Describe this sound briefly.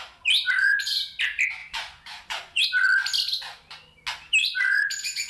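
White-rumped shama (murai batu) singing a long run of varied whistled phrases mixed with sharp clicking notes.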